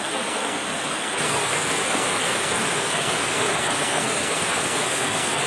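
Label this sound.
river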